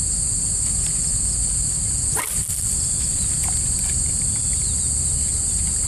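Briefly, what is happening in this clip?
Steady high-pitched insect chorus, several shrill bands held without a break, over a low rumble.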